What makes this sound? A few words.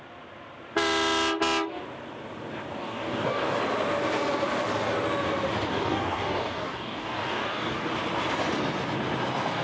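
freight train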